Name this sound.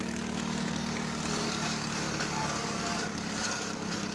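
grass chopper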